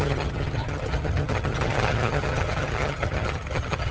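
A tractor engine running close by as it pulls a tree-planting machine through the soil: a loud, steady rumble with a heavy low end.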